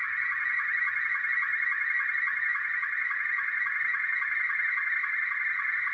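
Slow-scan television (SSTV) picture signal coming from a shortwave web receiver. It is a steady, warbling stream of rapidly shifting tones with short regular sync pips at its low edge, the sound of an image being sent line by line.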